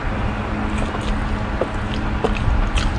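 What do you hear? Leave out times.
A person chewing a mouthful of stir-fried instant noodles, with a scatter of small wet mouth clicks and smacks.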